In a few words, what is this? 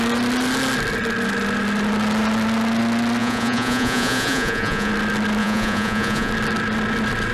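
motorcycle engine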